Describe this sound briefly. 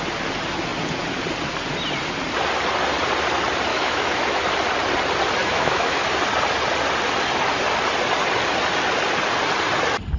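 A small mountain stream cascading down a rocky gully.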